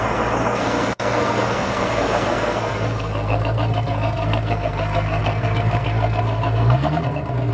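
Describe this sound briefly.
A Volvo Penta V8 gasoline marine engine running out of the water on a flushing hose.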